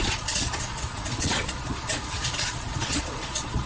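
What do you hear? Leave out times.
Large pot of water and meat heating on an induction hob towards the boil: faint scattered ticks and crackles over a thin steady whine.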